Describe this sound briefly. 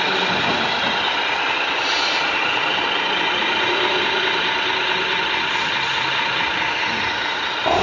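Radio-controlled model truck and low-loader.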